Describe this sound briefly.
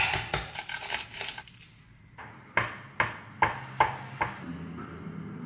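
A kitchen knife chopping hard-boiled egg on a wooden cutting board. A quick flurry of sharp clicks and taps comes first.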